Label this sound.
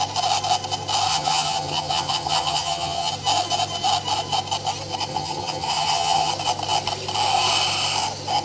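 surgical drill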